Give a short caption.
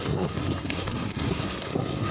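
Motorcycle riding along a road: the engine running steadily, with wind noise on the microphone.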